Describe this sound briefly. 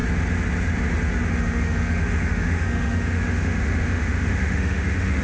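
1989 Yamaha Phazer snowmobile's fan-cooled two-stroke twin running steadily under way, heard close from the hood.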